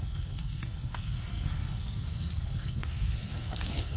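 A young macaque eating a mango: a few scattered soft clicks of biting and chewing, and a short rustle just before the end. A steady high-pitched hum and a low rumble run underneath.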